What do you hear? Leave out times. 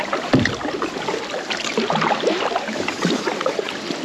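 Kayak paddling: water splashing and dripping off the paddle, with several loud knocks of the paddle against the kayak.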